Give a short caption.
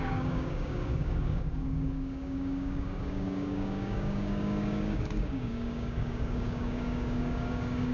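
BMW 323ti's 2.5-litre straight-six heard from inside the cabin under hard driving, its pitch climbing steadily as it pulls through the revs.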